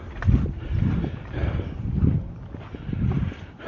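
Footsteps on the woodland ground, a soft low thud roughly every half second to second.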